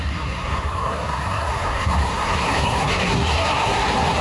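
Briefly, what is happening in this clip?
A 209 series electric commuter train pulls in and slows: its traction motor whine falls steadily in pitch and grows louder as it nears.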